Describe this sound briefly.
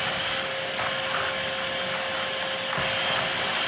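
Canister vacuum cleaner running steadily with a constant motor whine as its floor nozzle is worked over a tiled floor.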